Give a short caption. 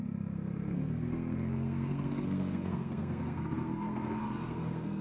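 A motor vehicle's engine running close by, its pitch rising and falling.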